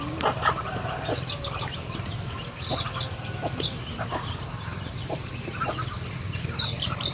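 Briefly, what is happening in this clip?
A flock of ducks and chickens feeding on scattered grain: many quick pecking clicks, with scattered soft calls and short high peeps from chicks.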